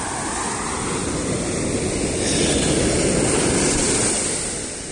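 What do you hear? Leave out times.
Surf washing on a sandy beach, with wind on the microphone.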